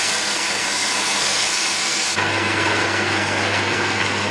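Small bench belt sander running, with the knife's wooden handle ground against the belt as it is shaped down on one side. About halfway through the grinding hiss thins as the piece comes off the belt, leaving the sander's motor humming steadily.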